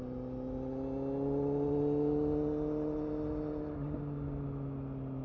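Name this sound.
motorcycle engine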